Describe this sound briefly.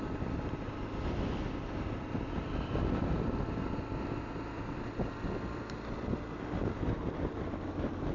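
BMW R1200GSA's boxer-twin engine running steadily at road speed, with wind rushing over the helmet-mounted microphone.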